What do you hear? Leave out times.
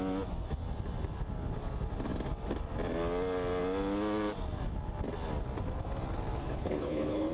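Two-stroke dirt bike engine being ridden, its pitch climbing and dropping over and over as the throttle is opened and shut, over a constant low rumble.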